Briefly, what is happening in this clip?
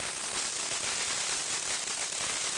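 Pyro Planet White Noise 500-gram firework fountain firing: a dense, continuous crackle over a steady rush of sparks, loud and unbroken throughout.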